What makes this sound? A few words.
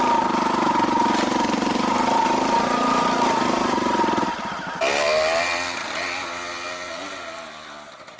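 motorcycle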